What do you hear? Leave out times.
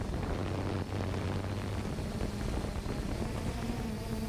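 3DR Solo quadcopter's motors and propellers running in flight.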